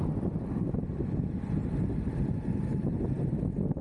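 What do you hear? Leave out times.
Wind buffeting the microphone over the low, steady rumble of an Exway Atlas Pro 4WD electric skateboard rolling along the road.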